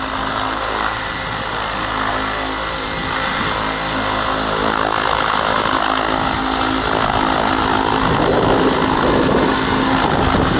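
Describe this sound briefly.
Radio-controlled model helicopter flying aerobatics, its rotor and motor whine rising and falling in pitch as it manoeuvres.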